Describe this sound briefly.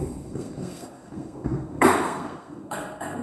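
Table tennis ball clicking off the bats and the table.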